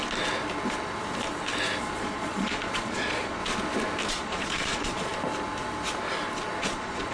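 Fingers dabbing and pressing paint onto a canvas: faint, irregular taps and clicks with soft rustling, and a quick cluster of taps about four and a half seconds in.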